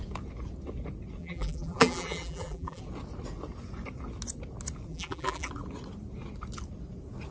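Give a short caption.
A person chewing a meal of rice and grilled pork chop, with plastic fork and spoon clicking and scraping against a plate and sauce cup. There are scattered sharp clicks.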